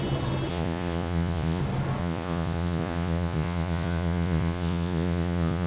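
A steady low machine hum over a rumbling noise, unchanging throughout.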